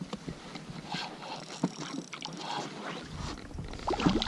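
Water splashing and lapping at the side of an inflatable boat as a hooked pike is drawn alongside, with scattered small knocks and clicks.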